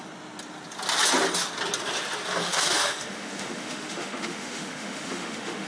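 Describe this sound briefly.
MC 430 R hydraulic scrap shear on an excavator clanking and scraping against scrap metal as it works the pile.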